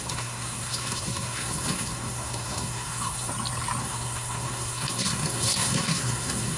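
Kitchen faucet running a steady stream into a sink as a squid is rinsed under it by hand, with a few small splashes about four and a half to five and a half seconds in. A steady low hum sits underneath.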